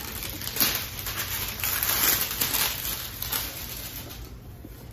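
Packaging crinkling and rustling as it is handled, in a quick run of short bursts that die down about four and a half seconds in.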